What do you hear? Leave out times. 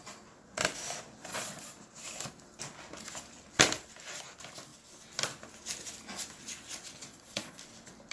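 Close-up crunching and chewing of dried shiitake mushroom and jujube pieces, with the rustle of paper packaging.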